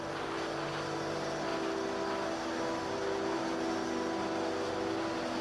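An RC plane in flight heard from its onboard camera: the motor and propeller drone on steadily under a constant rush of air.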